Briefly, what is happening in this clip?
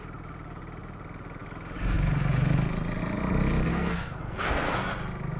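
KTM RC 390 single-cylinder motorcycle engine riding off at low speed.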